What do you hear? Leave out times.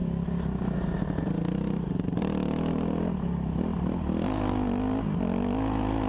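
Dirt bike engine heard from on board the racing bike, running hard and revving up and down continually as the rider works the throttle and gears.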